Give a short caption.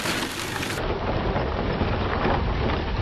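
Traxxas rally RC car driving hard over loose gravel.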